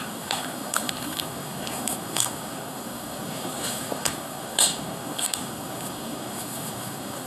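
A metal precision screwdriver tip clicking and ticking against the plastic top cover of a Microsoft Zune 30GB as the cover is pried up. There are about nine separate sharp clicks, the loudest a little past four and a half seconds in.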